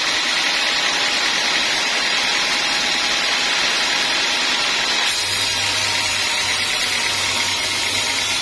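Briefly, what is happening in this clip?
Bandsaw mill blade sawing lengthwise through a very hard teak log: a steady, loud sawing noise with a thin constant tone.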